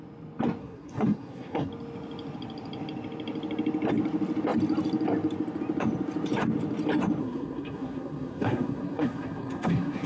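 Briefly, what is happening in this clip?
Freight train of hopper wagons rolling slowly past, with a run of loud, irregular metallic clanks and knocks from the wagons and a thin high squeal that comes and goes over a steady low running sound.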